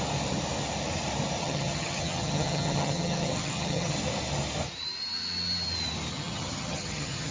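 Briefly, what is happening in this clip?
Pressure washer running, its jet hissing against a truck's alloy wheel and tyre as the wheel cleaner is rinsed off.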